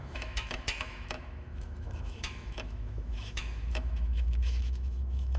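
Irregular metallic clinks and clicks of a wrench knocking against engine parts as a bolt is worked by hand, over a low rumble that grows louder in the second half.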